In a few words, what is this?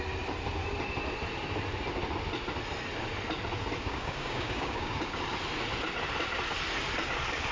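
train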